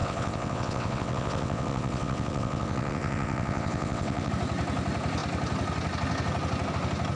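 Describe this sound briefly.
Small clay wire-cut brick machine running as it extrudes a column of clay, a steady mechanical drone with a fast, even pulse.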